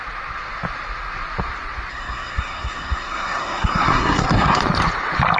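Water rushing through an enclosed tube waterslide, with a few soft bumps of the rider against the tube. About three and a half seconds in, a burst of loud splashing as the rider shoots out into the landing pool.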